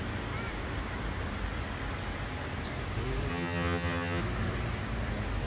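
Steady city traffic noise with a low engine hum from passing vehicles, growing louder about halfway through.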